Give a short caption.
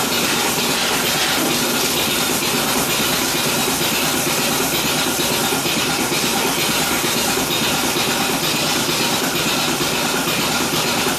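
Goat milking machine running: the vacuum system and pulsators make a steady noise with a rhythmic clicking.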